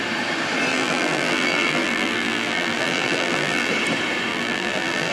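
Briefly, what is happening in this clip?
NS Class 1700 electric locomotive and its train of Intercity coaches rolling past.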